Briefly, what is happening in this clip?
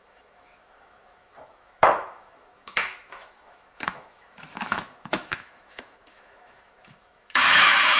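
A series of sharp plastic knocks and clicks as the countertop blender's jar and lid are handled.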